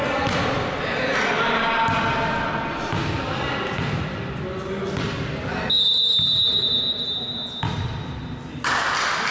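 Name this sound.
ball bounce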